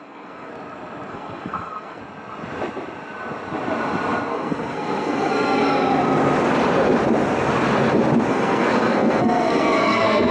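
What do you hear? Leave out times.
Stadler FLIRT electric multiple unit approaching and pulling in alongside the platform, growing steadily louder. Its motor whine falls slowly in pitch over the wheel and rail rumble.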